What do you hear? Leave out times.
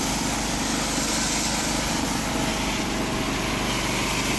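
Pressure washer engine running steadily, with the hiss of high-pressure water jets spinning under a Whisper Wash rotary surface cleaner as it scrubs a concrete driveway.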